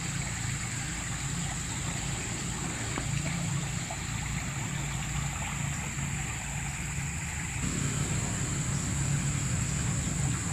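Steady rush and low rumble of a swollen, fast-flowing river, with a constant high-pitched hum above it. It gets a little louder about seven and a half seconds in.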